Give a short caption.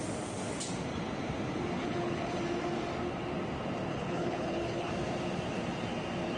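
ICE high-speed train rolling slowly along a station platform.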